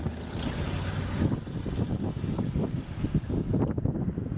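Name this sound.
car engine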